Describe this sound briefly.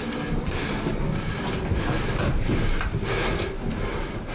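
Footsteps, scuffs and rattling gear of airsoft players jogging through a narrow cellar corridor, with irregular knocks a few times.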